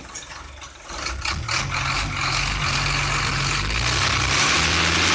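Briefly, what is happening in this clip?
Ashok Leyland bus's Hino diesel engine running loud under load, heard with its engine cover open in the cabin. Its pitch drops and climbs again several times as the bus is driven through the gears.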